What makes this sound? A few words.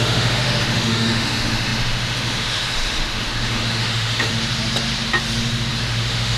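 machine hum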